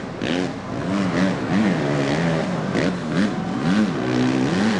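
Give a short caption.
Off-road vehicle engine revving up and down over and over in the mud, its pitch rising and falling in quick repeated sweeps.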